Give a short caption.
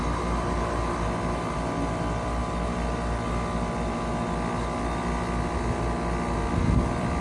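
Steady mechanical hum from a Payne PH13 heat pump's outdoor unit while its fan stands still.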